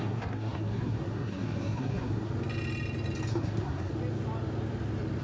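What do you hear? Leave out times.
Sawmill running with a steady low drone from its drive while a log on the carriage is fed through the saw.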